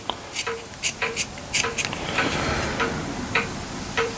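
A clock ticking steadily, just under two ticks a second, with a few lighter irregular clicks and a brief soft rustle of small hand tools being handled on a workbench.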